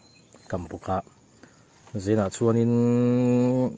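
A man's voice says a few short syllables, then holds one long, steady, drawn-out vowel for about a second and a half near the end.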